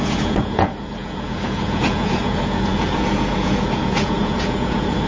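A steady hum with a few level tones, with two sharp knocks close together just under half a second in and a few faint clicks later.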